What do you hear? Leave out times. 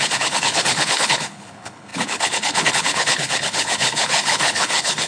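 Daikon radish being grated by hand on a plastic grater: a fast, continuous rasping of strokes, stopping briefly a few times before carrying on.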